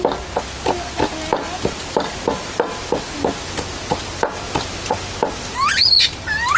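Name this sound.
mortar and pestle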